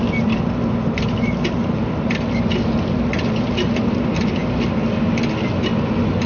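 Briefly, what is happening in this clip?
JCB 3DX backhoe loader's diesel engine running steadily under load while the backhoe arm digs and lifts a bucket of soil. Scattered sharp clicks and rattles sound throughout.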